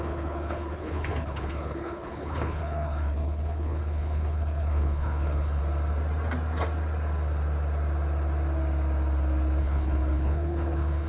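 Kobelco tracked excavator's diesel engine running steadily under load while digging, with a higher whine that shifts in pitch as the boom and bucket move. A few sharp knocks stand out, about one and a half, two and a half and six and a half seconds in.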